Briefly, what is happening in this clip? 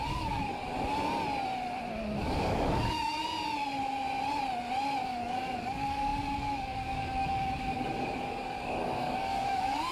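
Brushless motors and propellers of a 4S FPV racing quadcopter (Racerstar 2205 2600kv motors) whining, the pitch wavering up and down with throttle.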